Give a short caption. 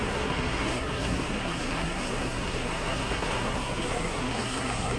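Alexander ALX300 bus with a Voith automatic gearbox heard from inside the saloon: a steady engine drone under the gearbox's high, hoover-like whine. The whine falls in pitch as the bus slows.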